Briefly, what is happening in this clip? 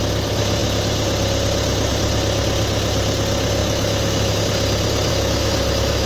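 Steady engine drone with a deep hum and a thin high whine over it, without a break.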